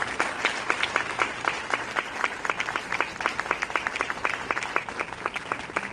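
Audience applauding: a roomful of people clapping, with some single claps much louder and close at hand, starting to die down at the end.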